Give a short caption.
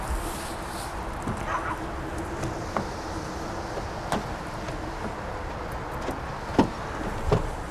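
Ford pickup truck's rear door being unlatched and swung open, with several sharp clicks and knocks from the latch and from things being handled in the cab.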